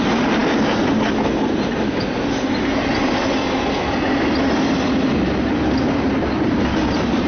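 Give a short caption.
Double-stack container well cars rolling past at speed: a steady, loud rumble and clatter of steel wheels on rail.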